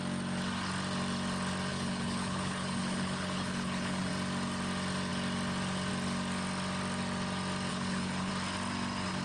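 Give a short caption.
Engine running steadily, driving the hydraulics of a 1993 IMT 8600 lb crane while its boom is raised.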